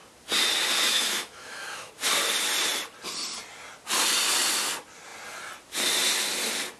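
A person blowing hard by mouth into an open laptop's dusty interior to clear the dust: four long puffs of air, each about a second, with quieter breaths drawn in between.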